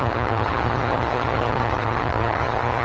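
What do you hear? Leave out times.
Air Canada Boeing 777's twin GE90 turbofans at takeoff power during the takeoff roll, a steady jet roar over a deep rumble that grows slowly louder as the airliner passes.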